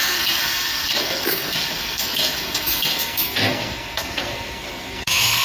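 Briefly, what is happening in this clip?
Handheld angle grinder cutting a steel angle bar.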